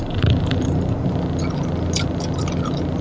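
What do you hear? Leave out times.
A person chewing a soft grape-shaped gummy candy.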